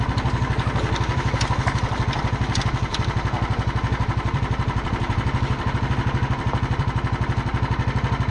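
Motorcycle engine running at steady, low revs on the move, its exhaust pulsing evenly, with a few sharp clicks between about one and a half and two and a half seconds in.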